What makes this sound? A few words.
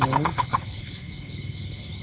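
toad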